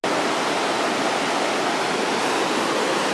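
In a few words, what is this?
river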